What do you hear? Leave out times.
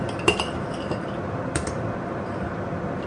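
Metal spoon clinking and scraping against a glass mixing bowl while stirring a ginger, soy sauce and mirin marinade, in sharp separate clinks. Later come a few louder clatters of kitchenware and a short quick run of ticks.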